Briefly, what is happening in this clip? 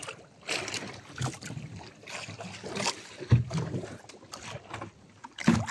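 Sea water lapping and splashing against the hull of a small outrigger fishing boat, with irregular knocks as a fishing line is hauled in by hand over the side.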